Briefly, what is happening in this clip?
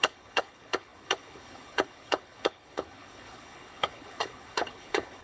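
Knife blade chopping at a green bamboo cup resting on a log.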